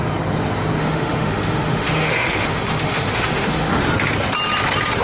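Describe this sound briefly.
A dense run of cracks and clicks builds up over a steady low rumble.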